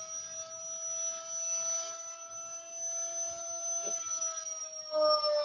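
Universal (brushed) washing-machine motor running at full speed on a speed regulator, giving a steady high whine. About four and a half seconds in, its pitch starts to fall slowly as the motor slows.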